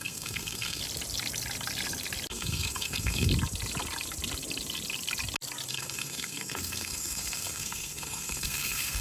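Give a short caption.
Liquid pouring and trickling as a steady watery hiss that grows louder, broken off abruptly a few times, with a few sharp knocks and low thuds of kitchen work.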